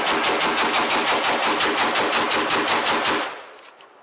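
PSA AK-P GF3 AK-47 pistol in 7.62x39 fired as fast as the trigger can be pulled, a loud, even string of about nine shots a second for over three seconds. It then stops and the echo dies away.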